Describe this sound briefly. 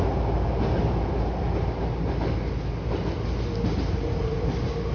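Hankyu Kobe Line electric train running, heard from inside the car by its closed doors: a steady rumble of wheels on track with some clickety-clack.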